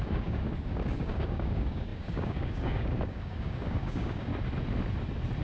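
Heavy wind buffeting the microphone, held out the side of a moving passenger train, over the steady rumble of the coaches rolling on the rails.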